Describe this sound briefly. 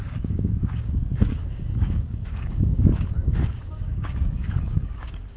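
Footsteps of a person walking outdoors at a regular pace, over a gusting rumble of wind on the microphone.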